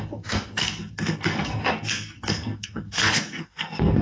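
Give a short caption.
Metal parts of a Hatsan Escort shotgun clicking and knocking as the recoil spring assembly and bolt are handled and slid into place.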